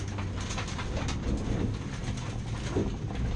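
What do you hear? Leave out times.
Racing car engine revving hard, its pitch climbing and falling back again and again as it accelerates and lifts off, with scattered sharp clicks and knocks over it.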